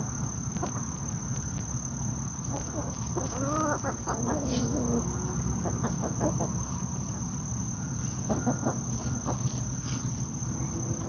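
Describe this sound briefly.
Foraging hens clucking softly now and then, over a steady high insect trill.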